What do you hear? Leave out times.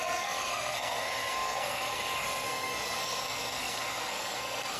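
A Revlon hot-air brush dryer running steadily, a rush of air with a constant whine, as it blows through a dog's thick fur to dry it.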